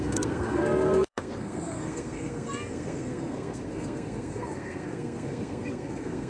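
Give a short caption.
Steady jet airliner cabin noise, engine and rushing air, inside an IndiGo Airbus A320-family jet on low approach, with faint scattered voices.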